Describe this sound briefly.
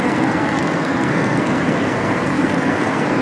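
Liquid in a car-body dip tank flowing and circulating with a steady rush and trickle, over a steady low hum from the plant.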